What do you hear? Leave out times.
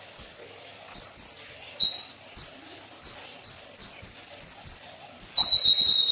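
A caged kolibri ninja sunbird singing loudly.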